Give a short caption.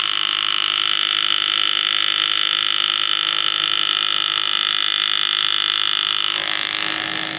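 Pneumatic power graver running with a steady high whine as it cuts lines into a coin, in two long runs.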